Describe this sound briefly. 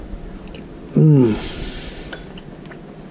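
A man eating a spoonful of gumbo.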